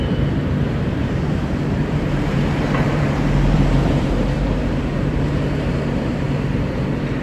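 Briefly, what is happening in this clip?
City traffic running steadily below, with a low engine hum.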